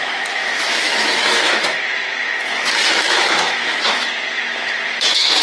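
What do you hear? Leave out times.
Hands working a sheet of model-building material on a workbench: a run of irregular scraping and rustling strokes.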